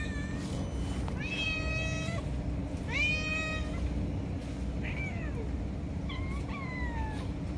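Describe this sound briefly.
Stray cats meowing repeatedly, begging for food.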